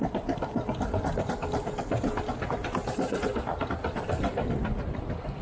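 Skateboard wheels rolling fast along a concrete sidewalk: a constant low rumble with a dense run of clacks and knocks from the rough pavement and the joints between the slabs.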